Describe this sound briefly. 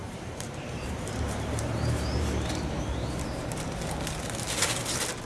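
Hand-forged leaf-spring steel garden trowel digging and scooping potting soil in a plastic planter: a series of short scrapes and rustles with pauses between them.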